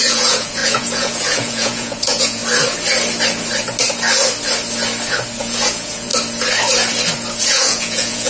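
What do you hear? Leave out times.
Spatula scraping and knocking against a black wok, over the steady sizzle of food frying.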